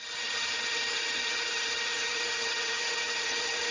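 Cordless drill (Milwaukee M18 Fuel) running steadily at one constant speed while boring into a steel truck bumper, a continuous motor hum with a fixed whine; it starts after a short break just at the beginning.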